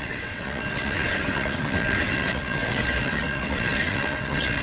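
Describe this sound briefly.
A freight train of container wagons rolls steadily past at close range.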